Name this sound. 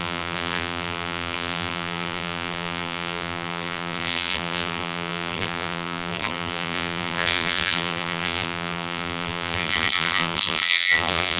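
folding saw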